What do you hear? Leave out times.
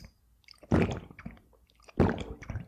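A person gulping water from a plastic bottle.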